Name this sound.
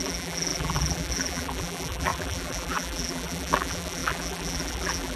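insect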